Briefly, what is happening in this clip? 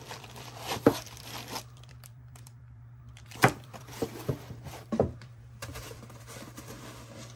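Unboxing handling noise: plastic packaging bags crinkling and rustling, with scattered sharp knocks and clicks as parts are lifted out of a foam-lined box and set down on the desk.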